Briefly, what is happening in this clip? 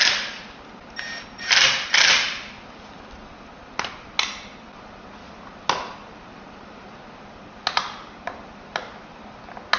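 Hard plastic knocks and clicks as a LED headlight on a 3D-printed ABS bracket is pushed and wedged into a dirt bike's plastic headlight cowl, a tight fit.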